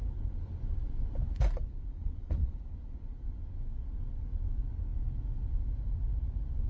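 Cabin of a moving 2024 Hyundai i20 with steady low road rumble and sharp rattling clicks from the passenger-side dashboard: one loud click about one and a half seconds in, a faint one just before it and another a second later. It is a trim rattle in the new car's dash that the owner has not yet traced.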